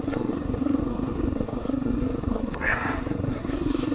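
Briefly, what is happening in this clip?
Motorcycle engine running at a steady, nearly constant speed, with scattered knocks and clatter.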